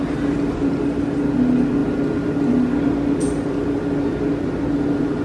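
Steady mechanical hum with one strong low tone that wavers slightly, and a faint click about three seconds in.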